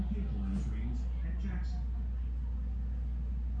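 Steady low hum inside a subway train car standing at a station, with people's voices talking over it.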